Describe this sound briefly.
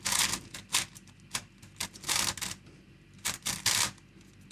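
A GAN 3x3 speed cube being turned by hand in a full CFOP solve.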